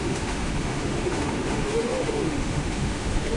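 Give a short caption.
Steady heavy rain with wind howling over it in rising and falling tones.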